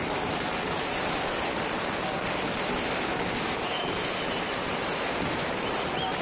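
Firecrackers going off one after another in a dense, continuous crackle that never pauses.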